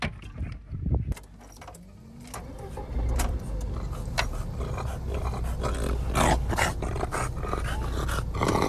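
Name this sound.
car engine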